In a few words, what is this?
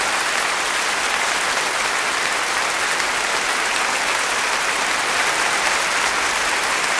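crowd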